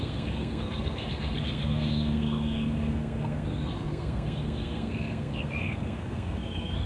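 Birds chirping, with many short calls, over a faint steady outdoor background, and a low hum that swells for a couple of seconds about one and a half seconds in.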